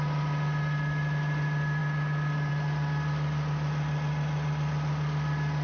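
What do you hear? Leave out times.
Oliver 1650 tractor's six-cylinder engine running steadily on a short test run, sounding smooth; the engine is suspected of getting coolant into its oil.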